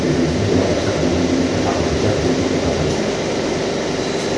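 Steady low mechanical hum with a wash of room noise and no sharp events.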